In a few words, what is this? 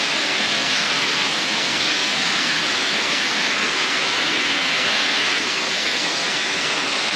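water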